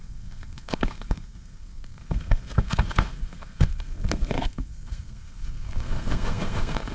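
Rain on a tarp: irregular drops tapping the wet stretched fabric, over a hiss of rain that swells near the end.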